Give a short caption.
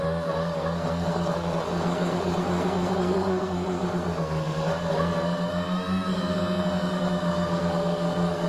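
Tricopter's three motors and propellers running, heard close up through its onboard camera, the pitch wavering as the throttle is worked.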